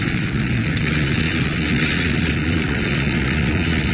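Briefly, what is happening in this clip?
Denis Cimaf forestry mulcher head on a carrier machine working brush.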